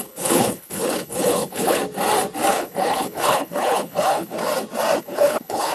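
Hand saw cutting wood in steady back-and-forth strokes, about two and a half rasping strokes a second.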